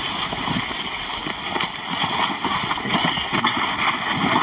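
Shuffling footsteps and rustling of several people moving through dry grass, with irregular knocks and handling noise as they carry a heavy load.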